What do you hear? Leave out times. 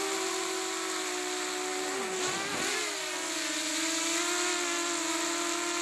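Brushless motors and propellers of an FPV quadcopter whining, heard from a camera mounted on the quad, with a rushing hiss of air behind. The pitch mostly holds steady, but dips sharply and climbs back a few times.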